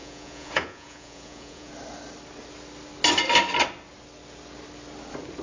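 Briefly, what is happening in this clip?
Frying pan, silicone spatula and plate scraping and knocking as a cooked frittata is slid out of the pan onto the plate.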